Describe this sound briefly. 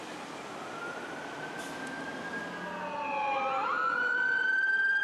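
Fire apparatus sirens on a code-3 response.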